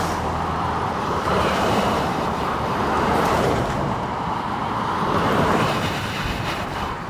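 Wind rushing over the microphone while riding an e-bike, with a steady road rumble underneath; it swells and eases every couple of seconds.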